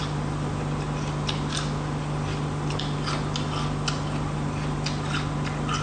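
A person chewing a bite of wax apple, a crisp, watery fruit: faint, irregular crunching clicks, a few each second, over a steady low hum.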